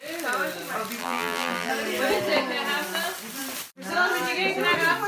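Several people talking over one another in a room, a mix of overlapping voices, cut off sharply and briefly twice, about a third of half a second in and about three and a half seconds in.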